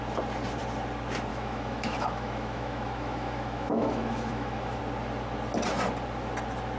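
Metal tools and a small box set down on a paper-towel-covered tray: a few short knocks, the loudest about three and a half seconds in, over a steady hum.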